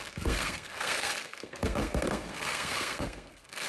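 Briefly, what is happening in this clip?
Fireworks going off in rapid succession: sharp bangs overlapping with crackling.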